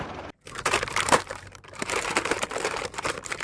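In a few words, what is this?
plastic bag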